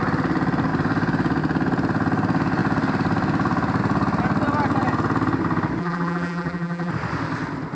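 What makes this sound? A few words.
boat engine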